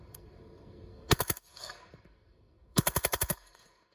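Suppressed AR-15-style rifle with a Wide Open Trigger, a forced-reset trigger, firing two very rapid strings of shots: about four shots a little over a second in, then about eight more near three seconds in.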